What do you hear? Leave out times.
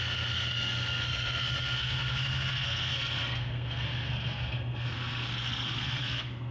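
Cordless battery-powered caulking gun's motor whining as it drives the plunger to lay a thin bead along the windshield molding edge.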